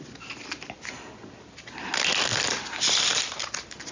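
A deck of playing cards being handled in the hands: faint soft rustles, then two brief flurries of card noise about two and three seconds in.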